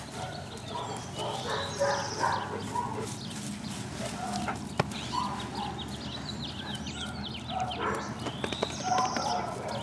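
Birds singing outdoors: one bird repeats the same short phrase, a rising note then a high trill, twice about seven seconds apart, among other scattered chirps. A single sharp click comes about four and a half seconds in.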